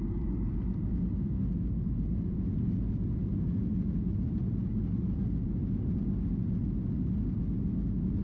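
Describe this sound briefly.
Cabin noise inside a Boeing 737-800 during takeoff: its CFM56 turbofan engines run at takeoff power under a steady, loud rumble as the jet rolls down the runway and lifts off.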